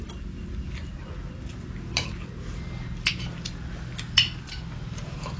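Spoon and fork clinking and scraping against a plate during a meal, with three sharper clinks about one and a half, three, and four seconds in, over a low steady hum.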